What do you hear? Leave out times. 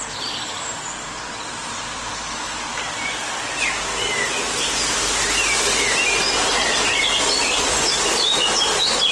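Deutsche Bahn class 425 electric multiple unit approaching on the curved track out of the tunnel, its running noise growing steadily louder.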